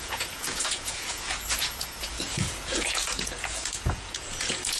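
Plastic bottles being handled and set down on a tabletop: light crinkles and clicks, with dull thumps about two and a half and four seconds in.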